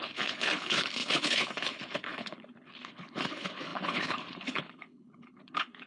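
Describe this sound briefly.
A package being torn open by hand.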